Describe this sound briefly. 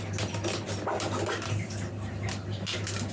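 Buff willow rods being bent and wound by hand into a wreath hoop: scattered clicks, creaks and rubbing of the stems against each other.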